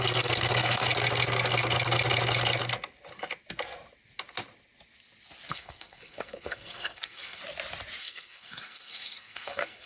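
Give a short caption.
Electric sewing machine stitching through a Velcro strap in three runs.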